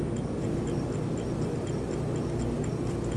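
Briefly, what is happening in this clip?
Ultra-low-temperature Stirling engine ticking faintly and evenly as it runs, its flywheel turning on the heat of a cup of hot water.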